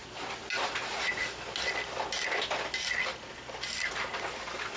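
Kitchen knife dicing garlic on a marble cutting board: irregular sharp taps of the blade on the stone, each with a brief ring.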